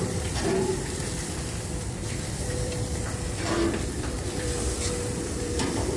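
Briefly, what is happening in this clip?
Pork chops sizzling on a gas grill as they are flipped with metal tongs, with repeated sharp clicks and scrapes of the tongs against the grates. A faint steady tone slowly falls in pitch underneath.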